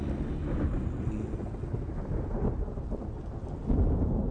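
Thunderstorm ambience: steady rain with low rolling thunder, the loudest rumble swelling about four seconds in.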